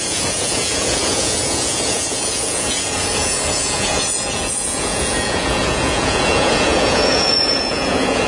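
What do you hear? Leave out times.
A loaded mixed freight train's cars rolling past close by: a steady, loud rumble and clatter of steel wheels on rail, with some high wheel squeal.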